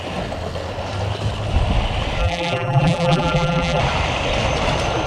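Zip coaster trolley rolling fast along its overhead steel rail, a steady rumbling rush with a low hum that grows a little louder partway through. Near the end a rider's voice cuts in with quick wavering cries.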